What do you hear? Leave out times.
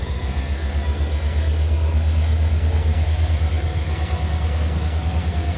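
CFR Class 65 diesel locomotive approaching with its engine running, a steady low hum that grows louder under a faint high whine rising in pitch.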